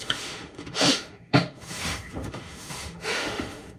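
Phone-handling noise: several short swishing sounds with a sharp knock about a second in.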